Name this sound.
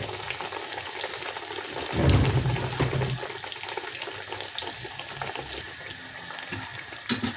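frying dough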